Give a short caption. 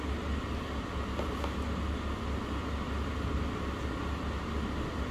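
Steady low rumble of restaurant room noise.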